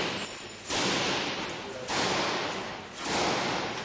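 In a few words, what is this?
glass impact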